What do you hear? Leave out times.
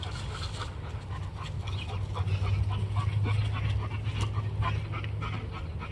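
Red Doberman Pinscher puppy panting in short, irregular breaths over a low steady rumble.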